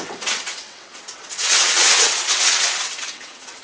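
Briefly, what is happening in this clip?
Plastic clothing bags crinkling and rustling as packaged garments are handled and lifted out of a cardboard box.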